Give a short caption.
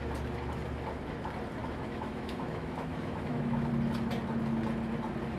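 Belt-driven overhead line shaft and pulleys running steadily, powering an antique Star lathe: a steady low mechanical hum whose pitch shifts a little a couple of times, with faint light ticking.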